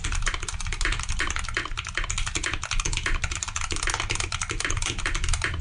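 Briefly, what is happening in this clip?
Continuous touch-typing on a TX65 mechanical keyboard with a brass plate, lubed T1 tactile switches and EnjoyPBT keycaps: a dense, steady stream of keystroke clacks.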